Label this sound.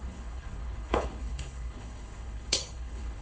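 plate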